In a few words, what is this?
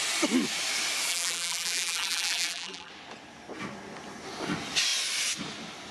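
steam locomotive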